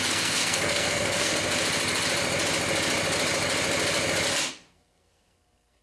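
Old two-stroke moped engine being started with a drill: a loud, steady, fast-pulsing buzz that cuts off a little under five seconds in.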